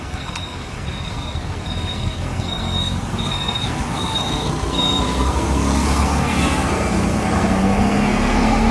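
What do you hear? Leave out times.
Road traffic passing.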